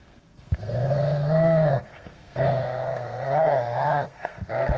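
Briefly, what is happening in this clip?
Dogs play-growling during a tug-of-war over a rope toy: an American Staffordshire terrier and a Rottweiler.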